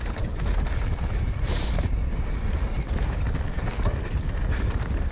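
Wind rushing over the action camera's microphone at riding speed, with mountain-bike tyres rolling on a dirt trail and scattered rattles and clicks from the bike over bumps. A brief hiss comes about two seconds in.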